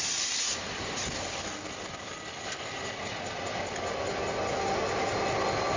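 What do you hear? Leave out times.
DFB class diesel-electric locomotive drawing in alongside a platform, its diesel engine running loudly and steadily.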